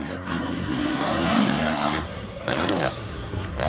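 Motocross dirt bike engine revving, its pitch climbing and dropping with the throttle, with sharp rising revs about two seconds in and again near the end.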